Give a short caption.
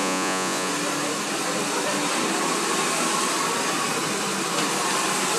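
Handheld hair dryer blowing steadily while short hair is blow-dried.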